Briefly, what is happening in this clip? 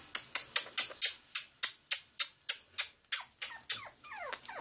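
Chihuahua puppies whimpering.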